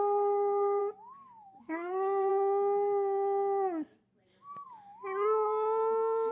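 Samoyed puppy making its whistle-like howl: three long, steady, high notes, the second dipping in pitch as it ends. Short wavering whistled notes come in the gaps between them.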